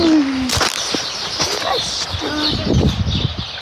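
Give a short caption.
Phone camera being handled and moved about, giving a few knocks and rustles.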